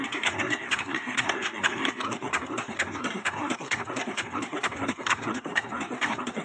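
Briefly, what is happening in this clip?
Old 22 HP Ruston Hornsby diesel engine running steadily, driving a tube-well pump, with a rapid, regular knocking beat.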